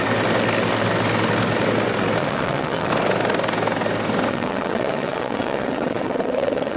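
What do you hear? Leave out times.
Helicopter flying in and descending to land, its rotor and engine running steadily and loud.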